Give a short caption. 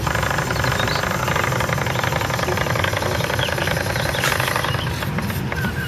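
Model steam launch's Monahan steam engine running steadily, a fast even chuffing with hissing exhaust steam.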